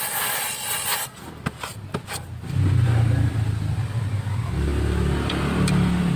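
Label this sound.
vehicle engine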